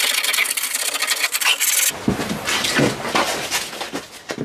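Sandpaper rubbed by hand over the rounded corners of a small wooden box in quick back-and-forth strokes for about two seconds. The sanding stops abruptly, followed by quieter rubbing and a few light taps of wood on the workbench.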